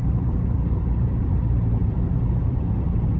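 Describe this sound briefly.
Car driving along a road: a steady low rumble of engine and tyre noise.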